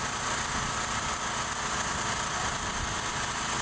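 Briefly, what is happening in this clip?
Engines running steadily at idle, with an even low throb.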